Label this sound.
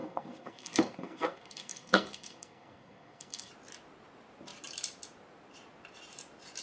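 electric screwdriver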